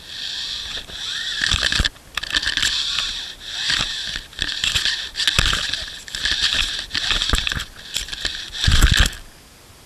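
Underwater camera housing dragging through kelp and over a rocky bottom: irregular crackling and scraping with four sharp knocks, the loudest about nine seconds in.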